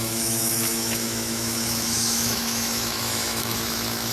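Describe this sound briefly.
Small gas two-stroke landscaping engine idling steadily, a constant even pitch.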